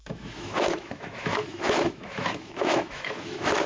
A cluttered drawer is being opened and closed very fast. Recorded with a Sony IC recorder.